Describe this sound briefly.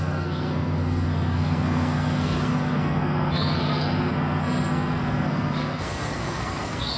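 Winter moth caterpillar droppings falling through the tree canopy and hitting the leaves, an even patter like very light rain.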